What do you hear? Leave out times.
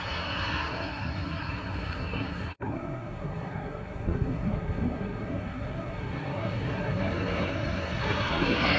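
McDonnell Douglas F-15 Eagle jets on landing approach with gear down, their twin turbofans at approach power: loud rushing jet noise with a high whine that falls in pitch as each aircraft passes.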